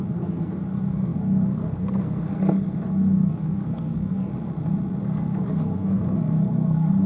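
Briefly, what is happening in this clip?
Steady low rumble that grows a little louder.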